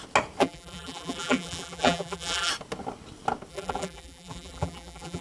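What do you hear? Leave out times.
Plastic electrical connectors and wiring in a car's engine bay being handled and pushed into place by hand: quiet, irregular small clicks and rustles.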